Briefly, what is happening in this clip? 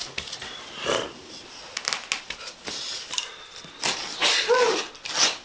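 Cut carpet and its padding being rolled up and handled on the floor.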